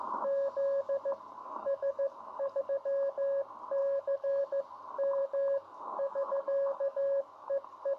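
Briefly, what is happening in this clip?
Morse code (CW) tones from an amateur radio transceiver's speaker, a keyed beep of about 600 Hz over band static.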